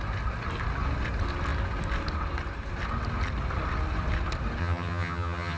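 Miele dishwasher wash cycle heard from inside the tub: a steady rush of spraying, splashing water with a low rumble underneath and scattered sharp ticks.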